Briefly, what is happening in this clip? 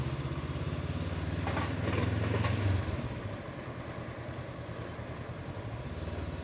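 Honda CB500F's parallel-twin engine running while riding in city traffic.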